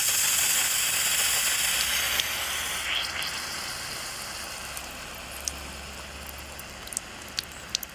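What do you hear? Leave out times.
Water running from a hose pipe and splashing over a small metal casting held in the hands, with many small clicks and drips in the later part.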